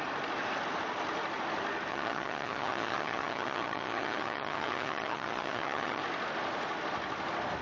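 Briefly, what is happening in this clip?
Vehicle engines running steadily, heard as one continuous even noise with no separate knocks or revs.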